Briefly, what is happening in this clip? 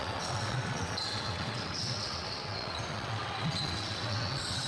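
Sounds of a basketball game on a gym court: the ball bouncing as it is dribbled, with short high-pitched squeaks, typical of sneakers on the hardwood, over a steady din.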